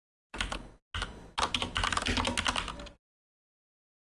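Computer keyboard typing: quick runs of keystrokes, a short burst about half a second in and a longer, denser one from about a second to three seconds.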